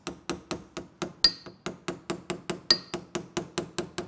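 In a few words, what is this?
hammer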